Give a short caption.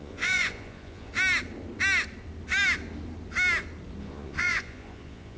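Fledgling crow begging.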